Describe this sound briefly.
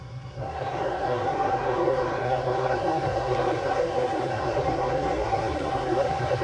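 Air horn of a Union Pacific GE ES44AC diesel locomotive sounding one long steady blast.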